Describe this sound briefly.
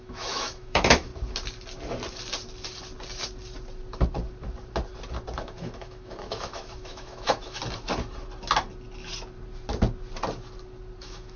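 A cardboard trading-card box being handled and opened by hand: cardboard rubbing and sliding, with irregular taps and knocks.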